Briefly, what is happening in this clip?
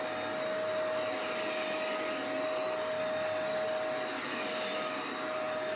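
Shark Navigator NV201 upright vacuum cleaner running on carpet, a steady motor whine under the rush of air, swelling and fading as it is pushed back and forth.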